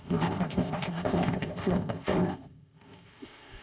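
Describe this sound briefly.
A hand rummaging through loose bolts and small metal parts in a steel storage box.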